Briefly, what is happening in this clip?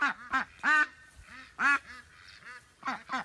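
A female white domestic duck quacking loudly and insistently.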